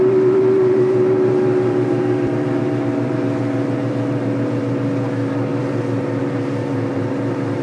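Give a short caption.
Boat engine running steadily under way.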